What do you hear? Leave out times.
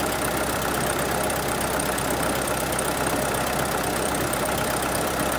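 Case 1740 skid steer's engine running steadily while the loader arms lift, with a few short knocks.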